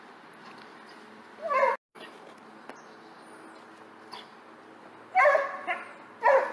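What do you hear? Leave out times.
A small dog barking.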